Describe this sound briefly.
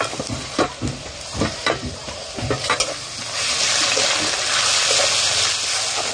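Onions frying in mustard oil in a kadai with freshly added garlic and ginger paste. A metal spatula scrapes and taps several times.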